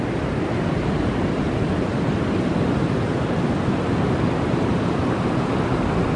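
Steady wind outdoors, a low, even rush of noise.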